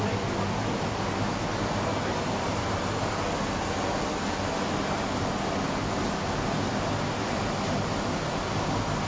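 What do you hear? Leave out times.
Morbidelli CNC woodworking machining centre running: a steady rushing machine noise with a low hum underneath.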